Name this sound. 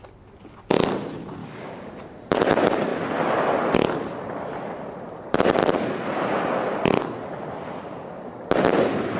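fireworks cake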